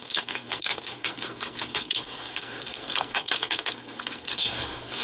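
Foil retort pouch crinkling and crackling in the hand as the last of the sauce is shaken out over a plastic tray of rice, with many small irregular clicks and ticks.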